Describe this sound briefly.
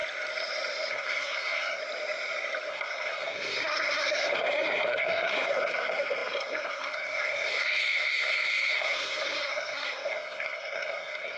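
Underwater audio of a scuba diver breathing through a regulator.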